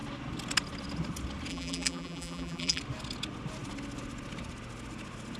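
Scattered faint clicks and ticks of a small screwdriver and fingers working screws out of a SwitchBot's small plastic housing, over a steady low hum.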